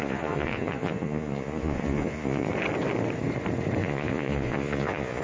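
Wind rushing over the microphone of a phone carried on a moving KTM Duke 125 motorcycle, with the bike's engine and road noise running steadily underneath.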